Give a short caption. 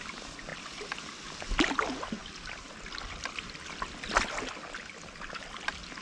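Double-bladed kayak paddle dipping into calm sea water stroke after stroke.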